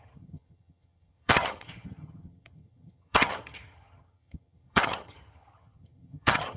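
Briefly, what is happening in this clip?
Smith & Wesson M&P 15-22 semi-automatic .22 LR rifle firing CCI Mini Mag rounds one at a time.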